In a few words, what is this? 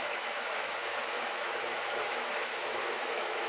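faucet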